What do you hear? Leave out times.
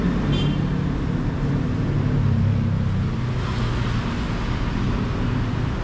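Steady city road traffic: car and bus engines and tyres running continuously.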